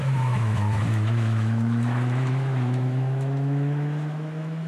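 Rally car engine at full throttle passing close by. Its pitch drops briefly about half a second in, then climbs steadily as it pulls through a gear, with tyre noise underneath, and it fades a little toward the end.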